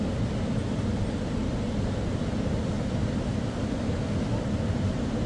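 Steady rush of a fast mountain river, an even, unbroken noise.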